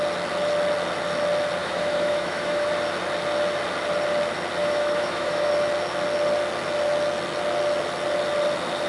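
Steady engine drone with a constant mid-pitched hum, unchanging in level.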